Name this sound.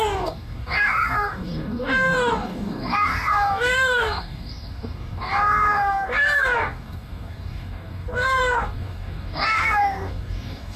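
cat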